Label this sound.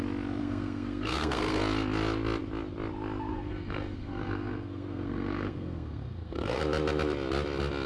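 motorcycle engine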